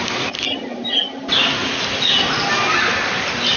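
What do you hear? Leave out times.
A flock of budgerigars chattering and chirping, many birds at once in a continuous twittering.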